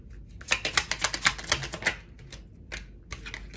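A deck of tarot cards being shuffled and handled by hand: a rapid run of crisp clicks and snaps for about a second and a half, then a few scattered single clicks as a card is drawn.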